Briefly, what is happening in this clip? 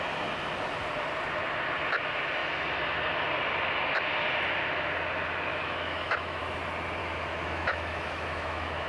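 Airbus A320's twin jet engines running at low taxi power as the airliner rolls slowly along the runway: a steady rush of engine noise with a low hum underneath.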